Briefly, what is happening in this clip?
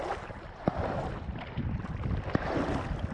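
Water splashing and sloshing as a retriever swims and wades through a pond, heard close up from a camera harnessed on its back.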